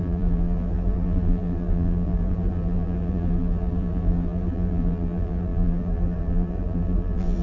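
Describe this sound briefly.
Car engine idling steadily, a constant low hum heard from inside the cabin while the car waits at a red light.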